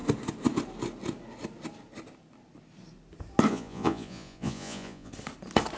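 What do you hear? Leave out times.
Cardboard mailer box being opened.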